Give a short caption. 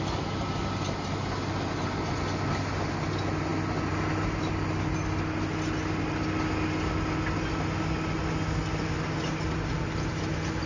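Caterpillar crawler bulldozer's diesel engine running steadily as the machine works.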